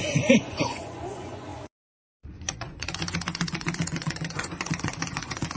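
A few short squeaky sounds over light rubbing, a break, then a rapid, steady clicking for about four seconds, the clockwork of a wind-up toy chick running.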